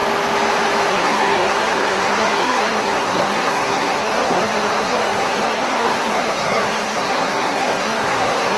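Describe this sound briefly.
Steady rushing in-flight noise in a Boeing E-3 Sentry's cockpit, airflow and jet engines, with a faint steady hum.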